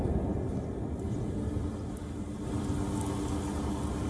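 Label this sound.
explosion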